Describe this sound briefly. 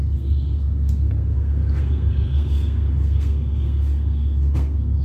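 An 8 kVA Isuzu generator running steadily, a deep, even rumble.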